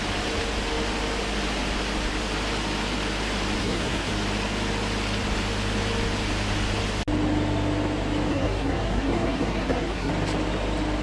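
Steady rushing of a small waterfall falling down a rock face into a pond. The sound breaks off for an instant about two-thirds of the way through, then goes on, and drops a little in level near the end.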